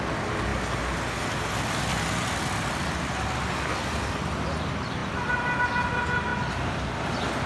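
Steady road-traffic noise as a motorcycle rides by. A vehicle horn is held for about a second and a half near the end.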